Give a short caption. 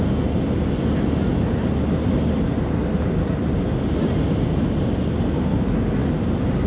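Steady engine and airflow noise heard inside the cabin of an Airbus A320-200 climbing after takeoff, deep and even throughout.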